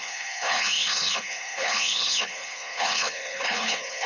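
Small handheld rotary tool with a countersink bit cutting into a wooden fingerboard deck. Its motor whine bogs down in pitch and climbs back each time the bit bites, in repeated swoops about once a second, making weird, eerie noises.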